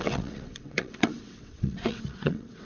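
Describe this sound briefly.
Handling noise on a wooden dock: a string of light knocks and clatters, several close together at times, as hands and gear bump against the boards.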